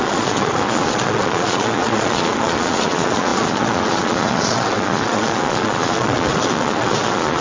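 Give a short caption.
Chalkboard being wiped clean with a hand-held duster: a continuous run of rubbing strokes across the board.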